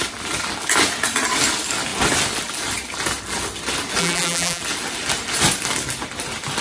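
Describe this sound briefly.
Clear plastic bag crinkling and rustling in irregular crackles as hands open it and work a boxed pen set out of it.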